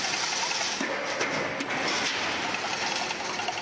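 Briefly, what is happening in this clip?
Single-wire fully automatic chain link fence machine running, a dense steady clatter of its wire-weaving mechanism with fine rapid ticking.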